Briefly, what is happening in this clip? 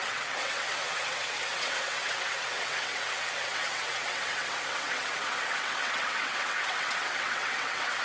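Several motorized LEGO trains running on plastic LEGO track: a steady, even rattle of wheels and motors.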